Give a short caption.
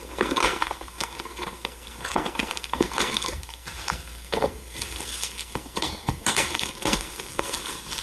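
Clear plastic shrink wrap being torn and crumpled off trading-card boxes, with irregular sharp crackles and snaps throughout as the boxes are opened and the foil packs handled.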